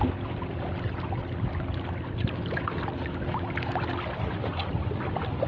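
Small choppy waves lapping and splashing in shallow seawater, with scattered small ticks and a low steady hum for the first four seconds or so.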